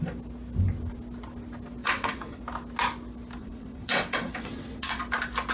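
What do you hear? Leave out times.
Sharp plastic clicks and rattles from handling the Max Ryusoul Changer toy while fresh batteries go into its battery compartment and the cover snaps shut.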